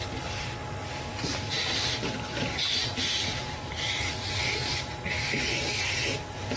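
Paintbrush bristles dragging acrylic paint across paper in short marks, a series of faint scratchy swishes.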